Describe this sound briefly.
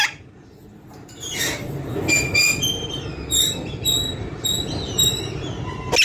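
Alexandrine parakeets calling.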